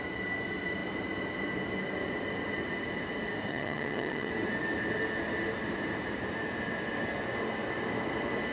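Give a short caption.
Electric multiple-unit passenger train approaching and passing, its wheel-and-rail noise growing steadily louder.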